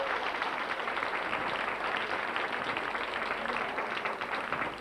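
Audience applauding steadily, dying away just at the end.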